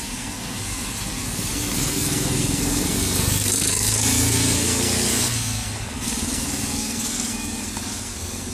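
A motor vehicle's engine running nearby, growing louder to a peak about four seconds in and then slowly fading, as when a vehicle drives past.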